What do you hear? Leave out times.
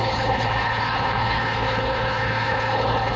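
Brick lorry's engine running steadily to drive its truck-mounted crane, with a constant hydraulic whine while the brick grab is swung and lowered. A few light knocks from the crane and grab.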